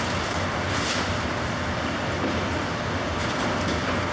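Steady mechanical rumble and hum of machinery, with a few short knocks as heavy feed bags are set down on a metal hand cart.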